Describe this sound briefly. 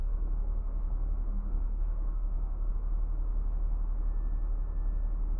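Scania coach's diesel engine idling steadily while the coach is parked: a constant deep, even rumble heard from inside the cab.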